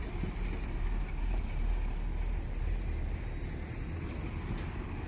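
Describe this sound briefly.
Heavy loaded diesel trucks driving past on a dusty dirt road.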